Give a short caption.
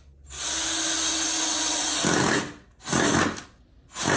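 Cordless drill driving screws into pine chair-back slats: a brief run, a steady longer run.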